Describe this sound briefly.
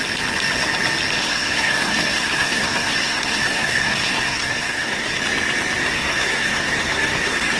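Motor-driven hinge exerciser running: a small electric gear motor works a linkage that swings a tight brass hinge back and forth to loosen it. It makes a steady mechanical noise with a thin high whine and faint ticks.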